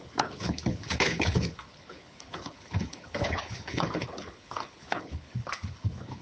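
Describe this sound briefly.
A red fox and a cat play-fighting: scuffling, with a rapid, irregular run of knocks and thumps against a wooden board.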